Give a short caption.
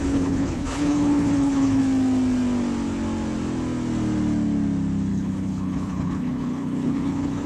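LT1 V8 of a 1994 SCCA World Challenge Camaro race car at speed on track, heard from inside the cockpit, its revs climbing and falling through corners and straights.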